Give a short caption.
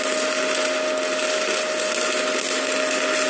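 Stick-welding arc from a Fubag IR-200 inverter welder, crackling and sizzling steadily as the electrode burns, with a steady thin whine underneath.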